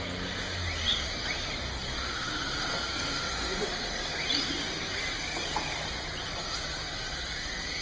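Radio-controlled drift cars running around a track: a steady hiss with short rising and falling whines as the cars speed up and slow down.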